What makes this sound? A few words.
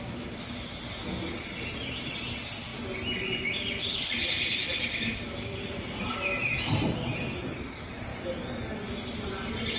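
birdsong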